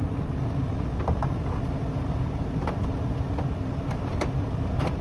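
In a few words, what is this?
machinery hum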